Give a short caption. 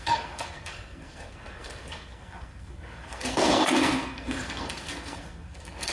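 Two loud blows of armoured sword-and-shield sparring, weapons and shields striking.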